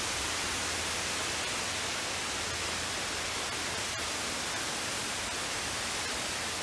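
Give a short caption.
Steady rushing noise of a tall indoor waterfall, slowly growing fainter.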